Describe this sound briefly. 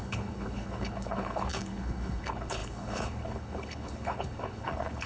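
A person eating instant noodles close to the microphone: slurping and chewing, with irregular wet smacks and clicks.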